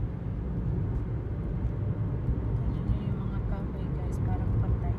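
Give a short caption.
Steady low rumble of a car driving, heard from inside the cabin: engine and tyre-on-road noise at an even level.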